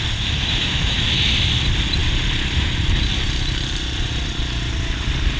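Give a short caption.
Quad ATV engine running at speed across sand, over a dense low rumble.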